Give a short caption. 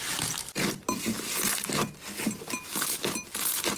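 Hands squeezing, poking and stretching slime in a series of short clips: bursts of sticky crackling pops, crunches and tearing, with brief pauses between handfuls.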